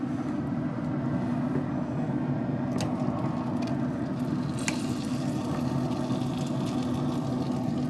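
Traeger pellet grill running with a steady mechanical hum from its fan. Metal tongs click sharply against the grill grate twice, about two and a half and four and a half seconds in, as the ribs are lifted off.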